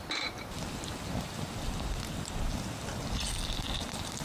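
Pork belly sizzling on a grill pan, with metal tongs clinking and tapping against the pan: one sharp ringing clink about a quarter second in, then a run of quick taps near the end.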